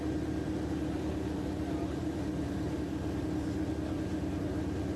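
High-wing light aircraft's engine and propeller running steadily in flight, a loud even drone heard from inside the cockpit.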